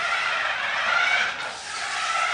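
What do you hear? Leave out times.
Battery-powered toy radio-controlled car driving at full speed across a wooden floor.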